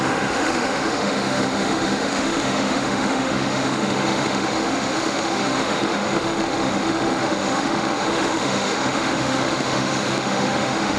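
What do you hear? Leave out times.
Boeing 737-300's CFM56 turbofans at takeoff power as the jet climbs away.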